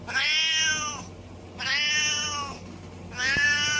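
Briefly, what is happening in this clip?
Domestic cats meowing: a Siamese cat gives five loud, high meows in a row.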